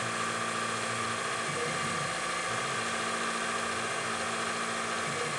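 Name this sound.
CNC mill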